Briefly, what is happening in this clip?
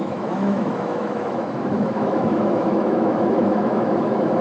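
A car driving.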